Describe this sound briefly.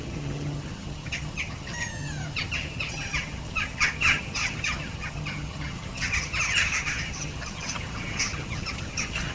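A flock of black-headed gulls calling.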